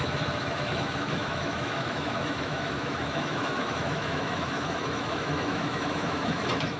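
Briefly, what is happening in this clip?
A crane truck's diesel engine running steadily at idle.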